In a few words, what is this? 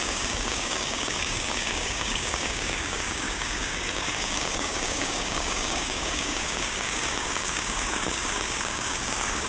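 rain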